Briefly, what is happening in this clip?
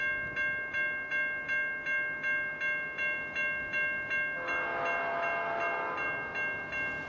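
Grade-crossing warning bell dinging at a steady, even rate while an approaching freight train's diesel locomotives rumble.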